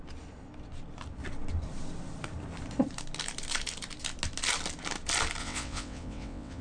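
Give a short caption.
Foil trading-card pack wrapper crinkling and tearing as it is ripped open and the cards are pulled out, in several bursts of crackles.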